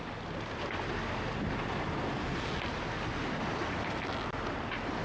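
Sea rushing along a sailing catamaran's hulls with wind buffeting the microphone: a steady wash, with a few brief ticks.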